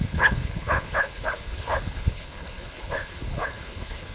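A dog barking in short, sharp barks, about seven in all: five in quick succession, then a pause and two more. A steady low rumble of water and handling runs underneath.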